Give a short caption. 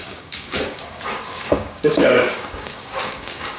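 Footsteps and a Labrador's claws clicking on a tiled floor as the dog walks at heel.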